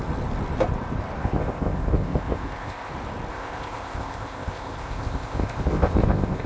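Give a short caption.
Wind buffeting the microphone of a camera riding on a fast-moving recumbent trike: a steady, fluctuating low rumble.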